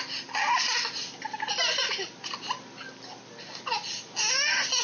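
A toddler's babbling and laughing in about five short, high-pitched bursts, heard through the tablet's speaker over a video call.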